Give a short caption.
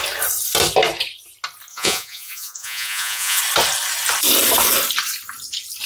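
Dishes and utensils knocking and clinking as they are washed by hand in a kitchen sink.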